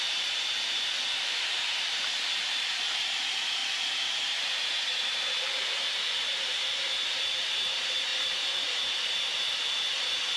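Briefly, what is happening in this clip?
Steady jet engine and airflow noise inside the cockpit of a Blue Angels F/A-18 during a hard banking break turn of about 7 G, with a steady high whine above the roar.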